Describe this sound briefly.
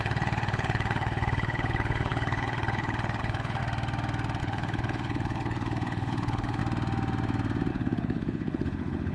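Single-cylinder diesel engine of a two-wheel walking tractor running steadily under load as it strains to pull a loaded rice trailer out of deep mud.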